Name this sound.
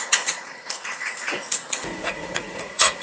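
hammer on anvil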